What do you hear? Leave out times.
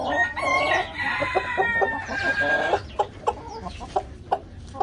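Chickens clucking.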